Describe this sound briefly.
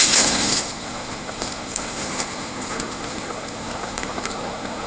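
Dry twigs and a branch crackling and rustling in short spells as they are handled.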